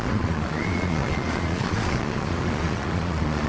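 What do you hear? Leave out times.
Steady low noise of a tour boat underway on the river: engine hum and water, with wind buffeting the camcorder microphone.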